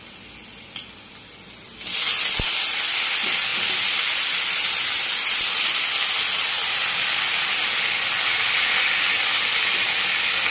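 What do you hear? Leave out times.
Green chillies and garlic crackling and sizzling in hot oil in a kadai.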